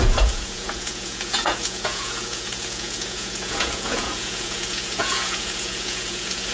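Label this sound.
frying food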